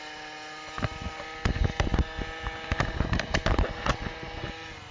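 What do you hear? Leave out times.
Tuned MBK 51 two-stroke moped engine running under way as the bike is road-tested after carburettor adjustments.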